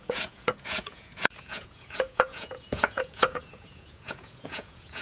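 Irregular sharp wooden knocks and taps, roughly two a second, some ringing briefly: a wooden pestle striking inside a wooden mortar and a knife chopping on a wooden cutting board.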